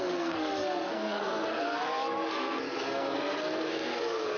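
Several Formula One racing car engines at high revs, their notes rising and falling against each other as the cars pass, over a dense hiss.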